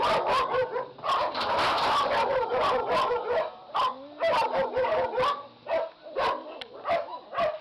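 Dogs barking loudly and repeatedly in quick, overlapping barks, starting suddenly and going on with only short pauses.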